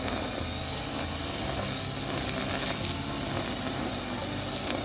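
Backpack brush cutter's small petrol engine running steadily at working speed, with its nylon string head whipping through grass in a continuous hiss.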